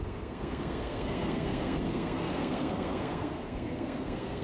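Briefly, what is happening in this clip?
Ocean surf breaking and washing through the shallows at the waterline, a steady rushing wash, with wind buffeting the microphone.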